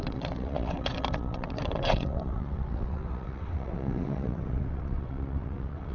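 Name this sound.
tackle box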